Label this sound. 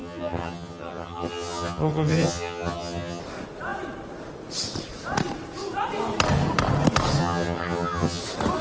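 boxing punches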